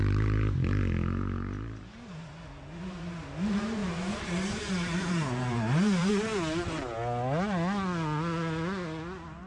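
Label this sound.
dirt bike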